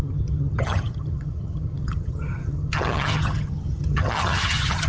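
A hooked bass splashing and thrashing at the surface beside the boat, in two splashy bursts in the second half, over a steady low rumble.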